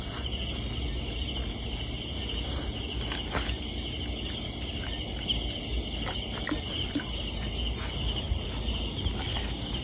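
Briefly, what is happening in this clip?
Steady night chorus of crickets and other insects, several unbroken high-pitched trills layered together. Faint scattered clicks and small splashes come from a net being handled in shallow water.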